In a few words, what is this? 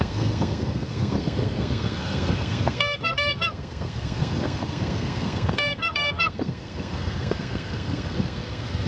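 vehicle horn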